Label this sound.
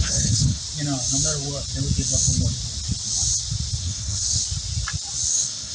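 insect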